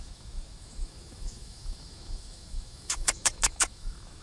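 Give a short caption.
Steady high insect drone of a summer field.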